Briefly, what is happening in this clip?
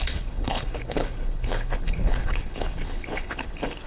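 Close-miked eating sounds of a person biting and chewing baked crinkle-cut fries, with many irregular crisp crunches.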